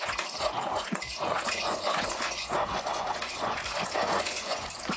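Refrigerator door ice dispenser running: its motor hums while ice cubes clatter and rattle into a glass measuring cup. The hum starts about a second in and breaks briefly near the end.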